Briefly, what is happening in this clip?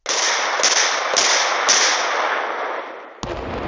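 Explosive charges detonating in quick succession.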